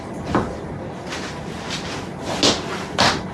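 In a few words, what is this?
water tap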